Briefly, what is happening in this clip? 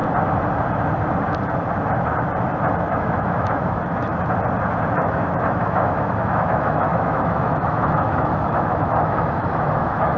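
Large car ferry's engines and propellers working as it manoeuvres close to the quay.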